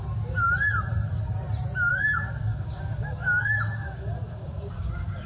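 Male Asian koel calling: a short whistled note that rises and then falls, repeated three times about one and a half seconds apart.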